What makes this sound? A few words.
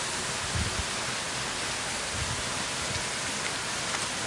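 running water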